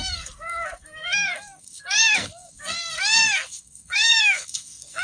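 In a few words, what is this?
kitten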